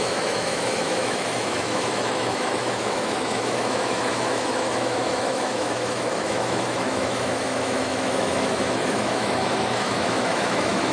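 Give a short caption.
No. 4A Warner & Swasey turret lathe running under power, a steady mechanical hum and whir from its drive motor and gearing.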